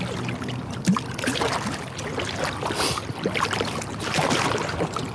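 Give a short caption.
Water splashing and lapping against an inflatable boat as it moves over a calm lake.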